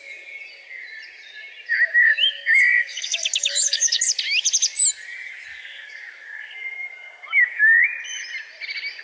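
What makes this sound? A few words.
songbird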